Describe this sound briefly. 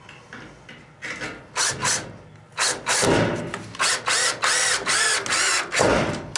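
Cordless drill driving screws through a steel stud into a wooden backing block.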